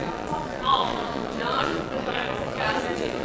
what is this
Soundscapes > Indoors
People, Voices, Laughs - Biennale Exhibition Venice 2025
People chatting and laughing. You can hear voices of them like in a crowd Sound recorded while visiting Biennale Exhibition in Venice in 2025 Audio Recorder: Zoom H1essential
people, biennale, chatting, crowd, museum, field-recording, talking, voices, exhibition, venice